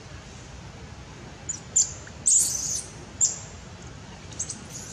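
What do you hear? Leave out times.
Several short, high-pitched squealing calls from an animal.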